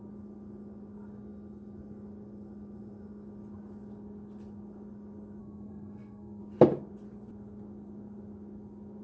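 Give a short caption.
Steady low electrical hum.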